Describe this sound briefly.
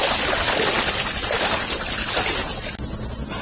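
A steady, high, fast-pulsing chorus of insects.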